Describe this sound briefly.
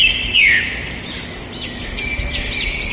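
Small birds chirping and singing.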